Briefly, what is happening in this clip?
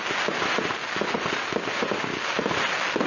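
X-Cite Night Ghost compound firework cake firing: shots bursting overhead into a dense, rapid rattle of many small pops from crackling stars.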